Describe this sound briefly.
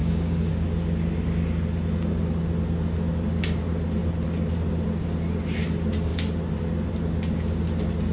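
Steady low hum of indoor background noise, with scattered faint light clicks and taps.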